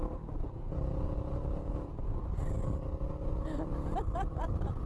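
Honda Rebel S motorcycle with an aftermarket exhaust accelerating along the road. The engine note rises, drops at an upshift about half a second in and again about two seconds in, then climbs again. Wind rumbles across the uncovered helmet microphone.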